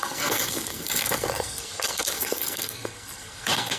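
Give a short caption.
Hands rummaging through a fabric tote bag: rustling and crinkling of the bag and its contents, with irregular sharp clicks and knocks as small items are handled and taken out.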